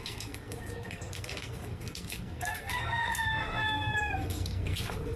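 A rooster crows once, a call of under two seconds starting about two and a half seconds in. Around it come the short crinkles and clicks of plastic seasoning sachets being squeezed and handled.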